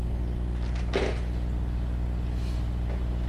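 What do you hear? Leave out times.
A steady low hum runs throughout.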